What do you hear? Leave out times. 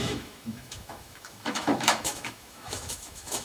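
Irregular scuffs, knocks and crunching footsteps on gravel as a person steps down off a pickup truck and walks around it.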